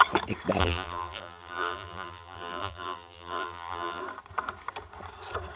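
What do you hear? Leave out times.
Irregular scraping, rustling and knocking of handling close to the microphone.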